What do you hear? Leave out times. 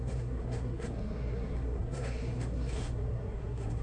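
Pencil sketching on paper: quick, irregular scratchy strokes, over a steady low hum.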